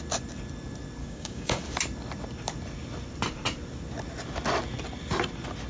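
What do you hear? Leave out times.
Utility knife slitting the clear tape seals on a small cardboard box: a few sharp clicks and snaps.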